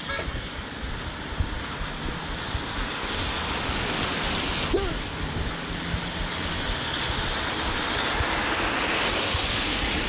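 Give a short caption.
Rain pattering on a clear umbrella overhead, with car tyres hissing on the wet street as traffic passes.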